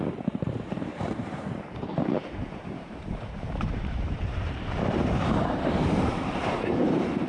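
Snowboard sliding down a groomed snow slope, the base and edges scraping and hissing over the snow, with wind buffeting the microphone. The scraping grows louder for the last few seconds as the rider sets the board on its edge to brake.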